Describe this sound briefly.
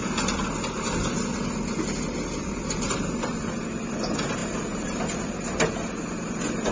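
JCB 4CX backhoe loader's diesel engine running steadily while it loads a steel tipper truck. Several loud crashing clatters break in as rock and earth are dumped from the backhoe bucket into the truck's bed.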